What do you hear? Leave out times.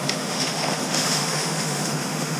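Steady low rumble of river water with wind on the microphone, and a few faint small clicks and scrapes.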